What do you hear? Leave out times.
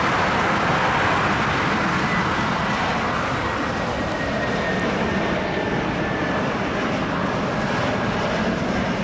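Jet engines of a Lufthansa Airbus A320neo-family airliner on final approach with its gear down: a steady rush of engine noise with a faint high whine that drifts slightly lower in pitch.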